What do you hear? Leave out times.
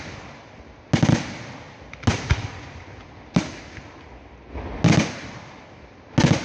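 Fireworks display.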